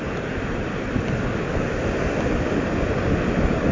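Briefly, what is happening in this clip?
Ocean surf breaking on a sandy beach, a steady wash of waves, with wind buffeting the microphone.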